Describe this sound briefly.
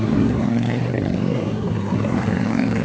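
A procession of heavy touring motorcycles riding past in a steady stream, their engines blending into one continuous low rumble.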